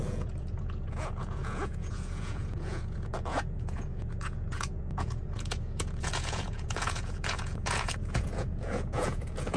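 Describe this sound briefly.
Restocking sounds: small items, cases and bottles handled close up, with many light clicks, taps and scrapes, over a steady low hum.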